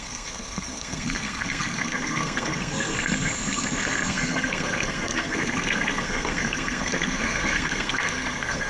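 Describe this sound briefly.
Scuba diver breathing through a regulator underwater.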